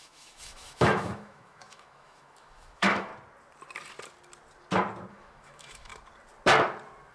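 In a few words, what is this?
knocks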